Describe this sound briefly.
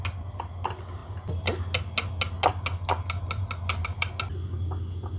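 Wire whisk beating egg batter in a small glass bowl, its wires clicking rapidly against the glass.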